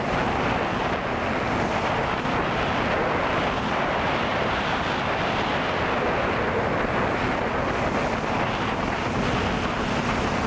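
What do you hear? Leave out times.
Multirotor drone's propellers and motors heard through its onboard camera's microphone: a steady rushing noise with a faint low hum that comes and goes.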